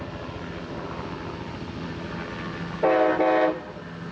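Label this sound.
train horn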